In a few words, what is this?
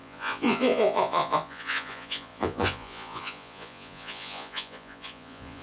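voice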